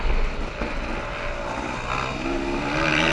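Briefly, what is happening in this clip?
Dirt bike engine revving up and down over and over as it is ridden, its pitch rising and falling with each burst of throttle, with wind buffeting the on-board microphone.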